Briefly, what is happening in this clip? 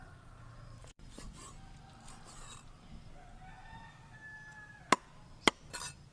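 Steel cleaver chopping squid on a wooden chopping board: a dozen or more sharp knocks at irregular intervals, with short calls that bend in pitch in the background.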